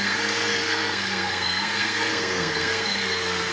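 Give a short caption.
Bissell PowerForce Helix upright vacuum cleaner running on a rug, a steady whining hum with the rush of suction.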